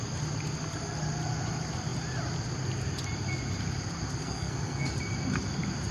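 Insects droning steadily in a high, even chorus across the forest, with a few faint short chirps now and then.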